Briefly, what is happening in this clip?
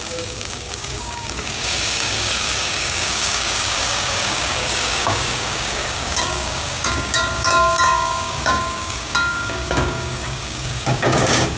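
Ground beef sizzling as it fries in a pan, stirred with a metal slotted spoon.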